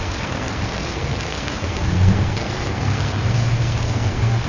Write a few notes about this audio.
Late night recording before a storm, wind blowing leaves around in front of Firstsite Art Gallery, Colchester.